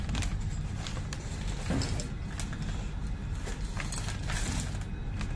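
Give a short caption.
Scattered light metallic clicks and knocks from a pump's mechanical seal cartridge being handled on a metal sheet, with a small hand tool working at a screw on its flange.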